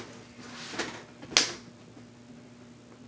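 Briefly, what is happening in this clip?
A few light knocks and clicks of small objects being handled.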